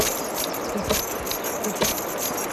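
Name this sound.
pestle and mortar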